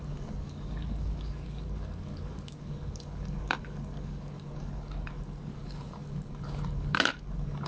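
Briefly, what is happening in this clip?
Kitchen work noises.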